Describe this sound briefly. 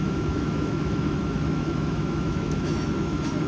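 Steady cabin noise inside a Boeing 737-800 with its engines at idle before takeoff: a low rumble under a steady high-pitched whine, with a low hum that drops out briefly now and then.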